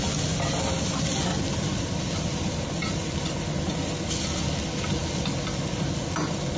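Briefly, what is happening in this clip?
Cauliflower pieces with flour and panko crumb sizzling in oil and butter in a stainless steel frying pan, stirred with a metal spoon.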